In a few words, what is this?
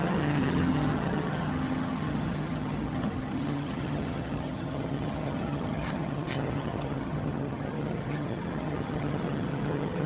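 car engine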